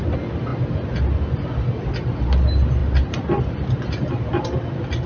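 Small, sharp clicks and taps, about two a second, from hands fitting wires to the terminals of a lamp receptacle, with a couple of dull low bumps against the mounting board.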